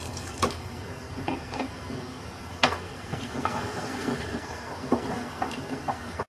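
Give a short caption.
A stream of water pours into an aluminium pressure cooker holding vegetables, rice and lentils, splashing into the frothy liquid. The rushing sound rises in pitch as the pot fills and breaks off at a few cuts.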